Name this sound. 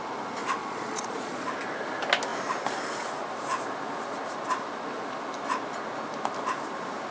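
clock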